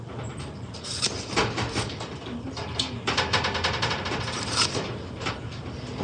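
A Nokia XR20 smartphone being handled and turned over in the hands, giving faint scrapes, taps and a few sharp clicks against a low steady hum.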